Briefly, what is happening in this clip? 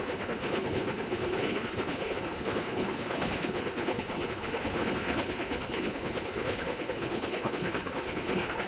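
Two Shay geared steam locomotives hauling a long train of coaches upgrade: a steady, dense rush of locomotive exhaust and hissing steam mixed with wheel noise from the cars.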